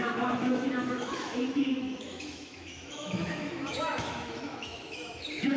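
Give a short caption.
Basketball game sounds: the ball bouncing and thudding on a concrete court, with a few sharp knocks, under children's voices shouting and calling out.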